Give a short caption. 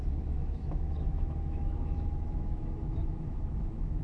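Car engine and road noise heard from inside the cabin while driving: a steady low rumble with a faint whine that rises slightly in pitch.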